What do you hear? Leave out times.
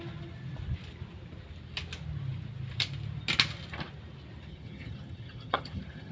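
Wooden boards and planks knocking against each other and the wooden wall as they are moved by hand: a scattering of short, sharp knocks.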